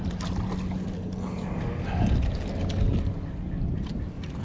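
Wind buffeting the microphone over a steady low hum from the boat, with a few faint clicks scattered through.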